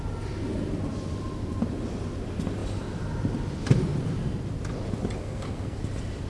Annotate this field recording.
visitors, church bells, the city, the country & me: july 25, 2010